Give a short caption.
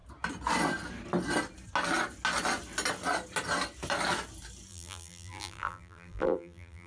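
Porcupines' quills clicking and clattering against each other.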